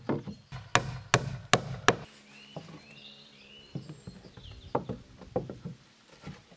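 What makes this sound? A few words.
wood knocking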